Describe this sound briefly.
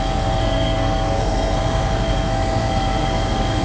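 Steady engine drone of an aircraft in flight, heard from on board, with several steady whining tones over a constant rumble.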